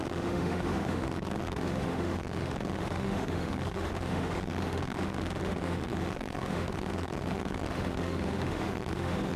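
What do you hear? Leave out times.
Cabin noise of a Sikorsky S-300CBi helicopter in cruise flight: its four-cylinder Lycoming piston engine and rotor blades running steadily, loud and even, with the sound sitting mostly in low tones.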